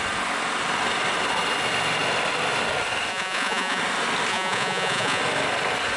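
Panasonic food processor motor running steadily at speed while bitter gourd is pushed down the feed tube onto the cutting blade and sliced, with a few faint clicks of pieces being cut.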